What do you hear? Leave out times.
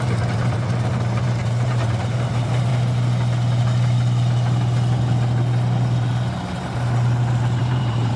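Heavy diesel engine idling steadily, a constant low hum, with a brief dip in level late on.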